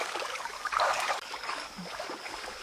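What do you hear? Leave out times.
Shallow stream water splashing as a wading person jabs a stick into it, with several sudden splashes over a constant trickle.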